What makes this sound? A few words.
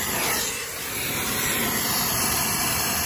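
torch flame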